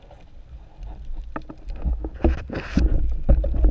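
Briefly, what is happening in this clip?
Muffled underwater sound through a camera's waterproof housing: low rumbling water movement with many short clicks and knocks.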